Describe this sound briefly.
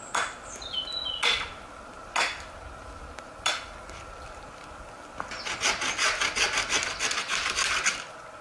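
Hatchet chopping wood: about a dozen sharp blows at a steady pace.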